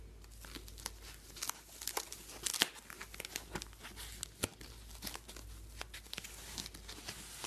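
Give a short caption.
Cardboard knife-box packaging and a soft white wrapping being handled and pulled apart.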